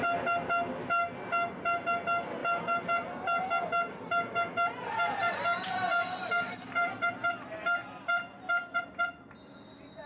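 A horn tooted over and over in short blasts on one steady pitch, about three a second, with a few voices calling out about halfway through.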